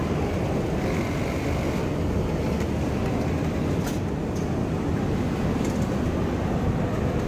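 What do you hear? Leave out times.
Steady mechanical din of a garment factory sewing floor.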